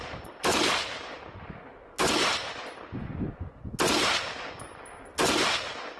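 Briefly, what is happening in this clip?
Semi-automatic fire from a 7.62×51mm L1A1 (FN FAL-pattern) rifle.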